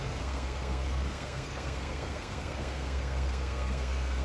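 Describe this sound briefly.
Shallow river riffle: water rushing steadily over rocks, with a low rumble that comes and goes underneath.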